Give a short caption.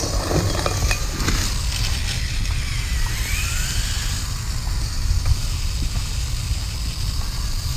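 Electric motor and gear whine of an Axial Capra RC rock crawler, rising and falling in pitch as the throttle changes, with its tyres rolling over dirt and gravel over a steady low rumble.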